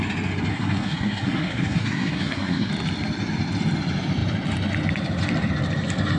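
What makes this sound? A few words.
combine harvester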